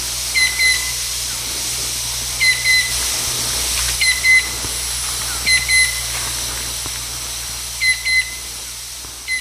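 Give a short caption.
Chestnut-winged cuckoo calling.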